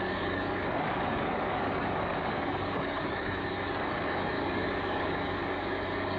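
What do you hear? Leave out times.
Crane engine working a clamshell bucket digging a slurry-wall trench.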